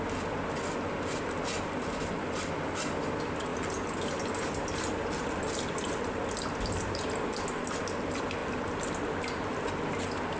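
A metal spoon stirring and pressing thick blended jamun pulp through a stainless-steel mesh strainer: wet squishing with small, irregular scraping clicks against the mesh, and juice dripping into the bowl below.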